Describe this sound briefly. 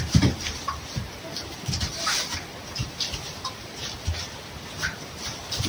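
A red fox and a young cat wrestling on a straw floor: faint, irregular rustling and scuffling with scattered small clicks, and a few short faint chirps.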